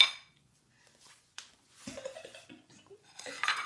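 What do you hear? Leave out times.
A ceramic dinner plate knocking on a tile floor in short bursts.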